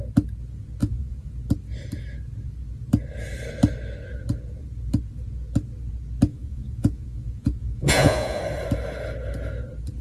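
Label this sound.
breathing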